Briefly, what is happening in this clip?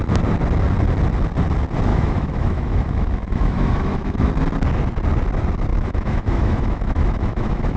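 Motorcycle engine running at road speed, mixed with steady wind and road rush.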